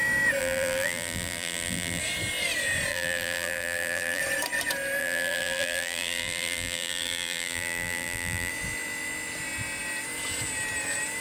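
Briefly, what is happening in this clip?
Electric hydraulic pump whine of a radio-controlled scale CAT 6015B excavator.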